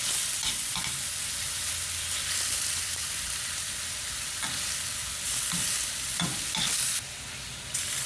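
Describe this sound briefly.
Sliced beef and onions sizzling in a hot stainless-steel skillet as they are stirred and tossed with metal tongs: a steady high sizzle, with a few sharp clicks and scrapes of the tongs against the pan.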